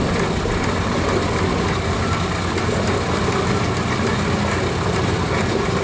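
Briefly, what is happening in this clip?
A steady low mechanical hum under a constant background noise, unchanging throughout.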